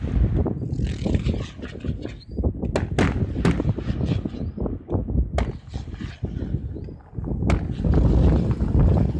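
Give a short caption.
Aerial firework shells bursting: about ten sharp bangs at irregular intervals, over a continuous low rumble with crackling between the reports.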